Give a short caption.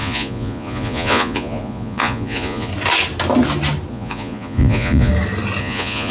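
Stainless-steel bowl and metal utensils clinking and knocking on a granite countertop, a scattered series of sharp clinks with two short stretches of scraping, while the bowl is used to cut rounds from rolled samosa dough.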